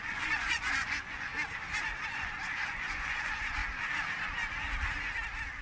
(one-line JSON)
{"title": "Hetlingen, Deutschland - Huge flock of Geese", "date": "2016-02-28 11:43:00", "description": "Geese swarming in the marshlands", "latitude": "53.59", "longitude": "9.64", "timezone": "Europe/Berlin"}